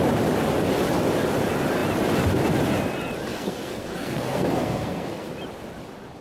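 Ocean waves washing in with a steady hiss, swelling twice and fading out near the end.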